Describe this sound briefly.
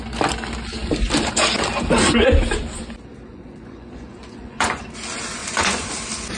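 Handling noise in a kitchen.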